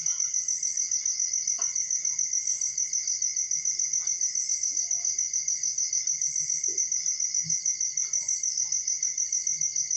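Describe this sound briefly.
Cricket chirping.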